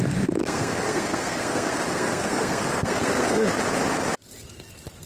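Heavy rain pouring down steadily in a storm. It cuts off suddenly about four seconds in, leaving a much quieter background with a few faint chirps.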